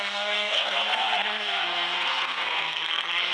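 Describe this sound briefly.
Rally car engine revving hard, its pitch rising and falling with the throttle, while the tyres squeal and skid through spins on tarmac.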